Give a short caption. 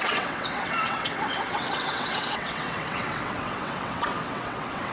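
Egrets calling: many overlapping calls.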